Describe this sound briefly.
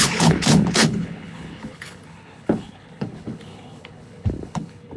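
Cordless driver driving screws into plywood in a few short bursts, with small knocks of handling between them.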